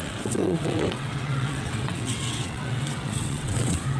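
Dry mud lumps crushed and crumbled between the hands, the powder falling and crackling, over a steady low hum. A brief louder burst comes about half a second in.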